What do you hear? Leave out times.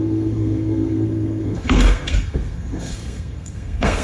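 Maine Coon cats play-fighting on a wooden floor.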